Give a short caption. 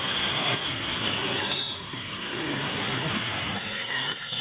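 Busy street traffic of motorbikes and cars.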